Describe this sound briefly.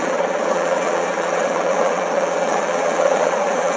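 Boxford lathe running with a 12 mm end mill held in its chuck, milling a V groove into a square steel bar.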